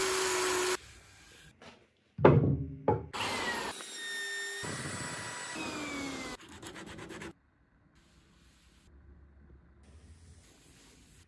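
Power tools working a wooden chopping board in quick cuts: an angle grinder with a sanding disc rubbing across the wood, then short bursts, then a plunge router running steadily for a couple of seconds. The tools stop about seven seconds in, leaving only faint sound.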